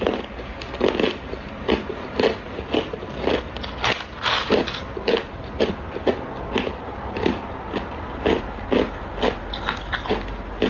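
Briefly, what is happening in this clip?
Crushed ice crunched between the teeth.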